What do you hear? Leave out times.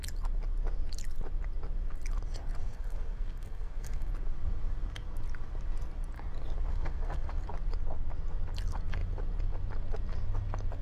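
Close-miked chewing and biting of squid, with many short wet clicks from the mouth and fingers, over a steady low hum.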